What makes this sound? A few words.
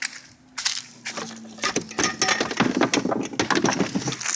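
footsteps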